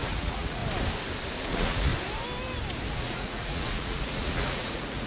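Grand Geyser, a fountain geyser, erupting: a steady rush and hiss of water jetting and splashing back down, like heavy rain.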